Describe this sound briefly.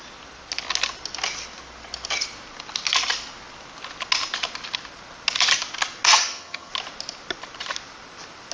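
Typing on a computer keyboard.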